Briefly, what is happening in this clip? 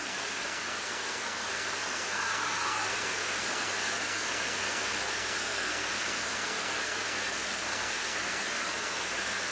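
Ikegai TU-30LL CNC lathe's 30 hp gearbox spindle running at speed with its 15-inch chuck spinning: a steady mechanical whir over a low hum.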